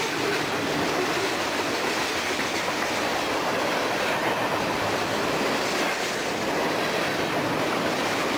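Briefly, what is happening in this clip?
Freight cars of a fast-moving BNSF manifest train rolling close by across a steel girder bridge: a steady, loud noise of wheels on rail.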